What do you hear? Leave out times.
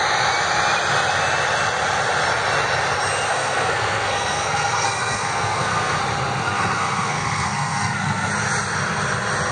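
Regional jet's turbofan engines at takeoff power.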